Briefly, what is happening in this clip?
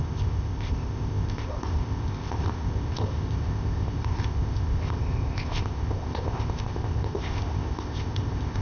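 Steady low wind noise buffeting the action camera's microphone, with tennis being played on a hard court.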